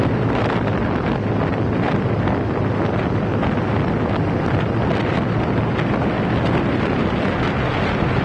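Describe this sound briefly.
Wind rushing over the microphone of a moving motorcycle, over the steady low drone of its engine.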